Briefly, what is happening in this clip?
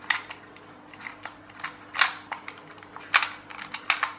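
Irregular sharp clicks and light knocks of small plastic parts as a clockwork toy tractor's clear plastic gearbox and its plastic gears are handled and turned by hand.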